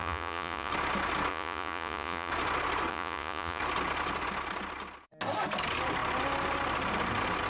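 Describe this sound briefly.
Tractor engine running steadily.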